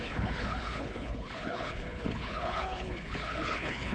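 Skis sliding slowly over packed snow, a steady scraping hiss, with a low rumble of wind on the microphone.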